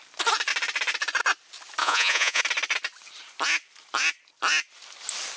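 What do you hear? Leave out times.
Ducks quacking: a string of loud quacks.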